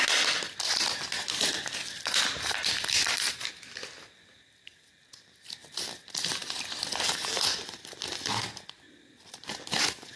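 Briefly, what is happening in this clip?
Foil and paper packaging of a Kinder Joy egg crinkling and tearing as it is opened and unfolded. It comes in one long stretch and a shorter one after it, with a sharp tap and light clicks before them.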